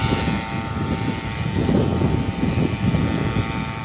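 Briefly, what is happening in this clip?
Wind buffeting the microphone of a camera riding along on a bicycle, a rough, gusty rumble.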